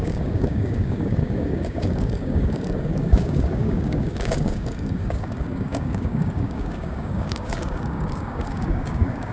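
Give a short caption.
Wind buffeting the microphone and road rumble from a scooter moving at speed, with scattered clicks and knocks.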